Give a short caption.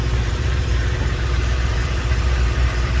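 Ice cream truck's engine idling steadily as a low, even hum, kept running while the truck is parked to serve.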